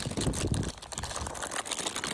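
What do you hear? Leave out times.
Plastic cheese-puff bag crinkling as it is handled.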